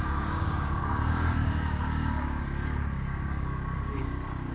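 Motorcycle engine running steadily as the bike rides along.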